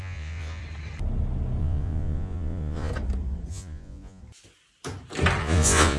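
A low rumble, then a round doorknob being turned and a wooden door unlatched and opened, with a run of sharp clicks and knocks.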